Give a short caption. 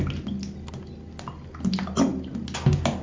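Thick pizza sauce being slopped and smeared onto a pizza base with a spoon and a hand: irregular wet splats and squelches.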